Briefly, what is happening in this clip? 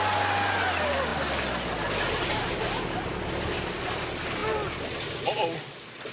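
Small single-engine propeller plane's engine droning with a high whine.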